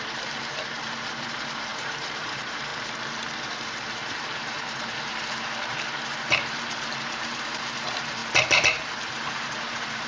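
Broccoli and water simmering in a stainless steel pan, a steady bubbling hiss with a low hum underneath. A spatula knocks once against the soup can about six and a half seconds in, then clatters three times in quick succession near the end as condensed cheese soup is scraped out into the pan.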